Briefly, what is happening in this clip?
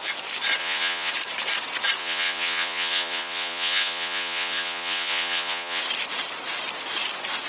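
Socket ratchet clicking in rapid, uneven runs as it undoes a 10 mm nut holding the oil dipstick tube to a Toyota VVT-i engine block.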